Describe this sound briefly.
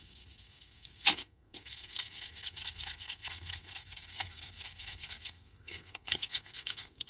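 A buffer block rubbed quickly back and forth over a clear plastic model-car window unit, making a fast, scratchy hiss that stops briefly a few times. This is the final buffing stage, taking the scuffs out of the plastic.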